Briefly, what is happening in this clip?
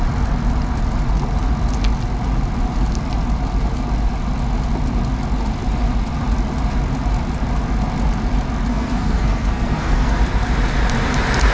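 Steady low rumble of wind and road noise while riding a vintage Peugeot UJ-10 ten-speed bicycle.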